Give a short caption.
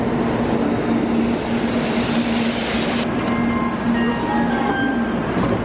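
Shinkansen bullet train pulling into the platform: a loud rush of air and rolling noise over a steady low hum.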